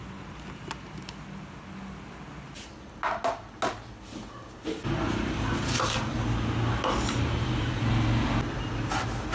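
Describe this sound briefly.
Silicone spatula scraping sticky syrup and banana slices from a pan into a plastic food container, with light clicks.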